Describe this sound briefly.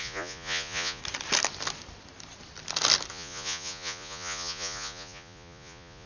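A small dog biting and chewing at a stiff plastic package, crinkling and crackling the plastic in irregular bursts.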